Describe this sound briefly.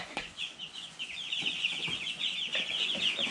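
A flock of two-week-old meat chicks peeping constantly, many short high chirps overlapping. A few knocks and clinks come from the galvanized metal trough feeder being handled and repositioned.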